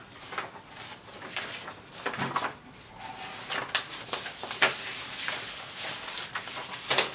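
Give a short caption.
Paper sheets of a printed instruction booklet rustling as they are unfolded, leafed through and laid down by hand.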